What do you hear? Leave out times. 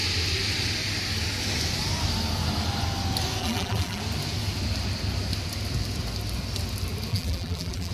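Very heavy rain falling on a street and nearby surfaces: a steady hiss, dense with crackling drop impacts close by.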